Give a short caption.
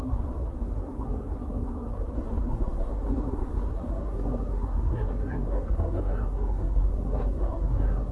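Car cabin road and engine noise while driving at moderate speed.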